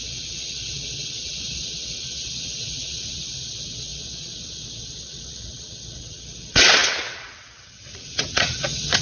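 A single shot from a Howa M1100 bolt-action .22 LR rifle about six and a half seconds in, followed by a few light clicks as the bolt is worked. Crickets drone steadily throughout.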